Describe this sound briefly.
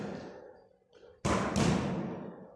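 Gloved punches landing on a heavy punching bag, about eight thuds, several in quick pairs, each ringing out in a long echo off bare concrete walls.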